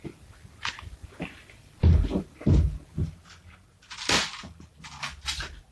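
Toy foam-dart blaster being handled and fired: a few separate knocks and thumps, with a sharp snap about four seconds in and lighter clicks near the end.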